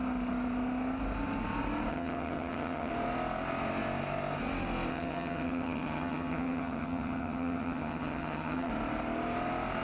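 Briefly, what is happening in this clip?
Open-wheel race car's engine at racing speed, heard from on board.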